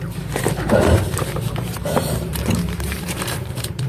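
Handling noise from unboxing a phone: the cardboard box and the plastic-wrapped phone are lifted and moved, giving light knocks and rustling, busiest about half a second in.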